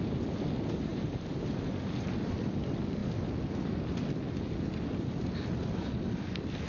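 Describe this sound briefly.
Wind buffeting the microphone of a camcorder carried on a moving bicycle: a steady low rumble, with a few faint clicks.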